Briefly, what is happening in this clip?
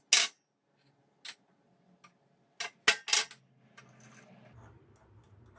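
Sharp metallic clinks and taps of small steel parts being handled: a steel pin and a turned steel cone knocking against each other, a brake disc and a steel table. They come in irregular clusters.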